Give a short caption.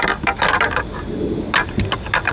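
A pair of deer antlers clacked and ground together in irregular bursts of sharp clicks, a rattling meant to imitate bucks sparring.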